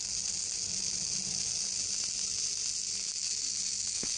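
Onion dosa sizzling in oil on a hot tawa: a steady high hiss, with a faint low hum beneath and a faint tick about four seconds in.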